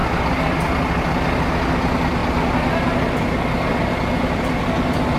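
Heavy vehicle's diesel engine running steadily at idle, a low even hum that does not change.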